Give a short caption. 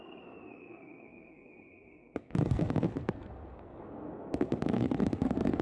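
Fireworks.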